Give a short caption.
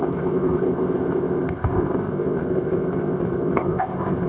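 Low, steady underwater rumble picked up by a camera in an underwater housing, with no voices.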